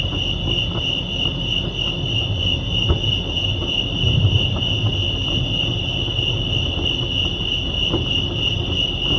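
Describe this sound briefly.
Crickets chirping in a continuous, steady high trill, over a low background rumble.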